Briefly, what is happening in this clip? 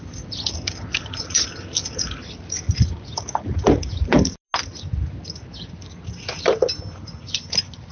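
Light metallic jingling in short irregular bursts, with a few sharp clicks and knocks among footsteps in sandals on asphalt.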